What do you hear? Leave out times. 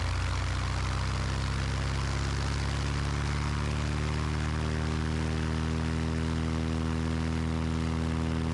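Single-engine Cessna's piston engine and propeller running at takeoff power.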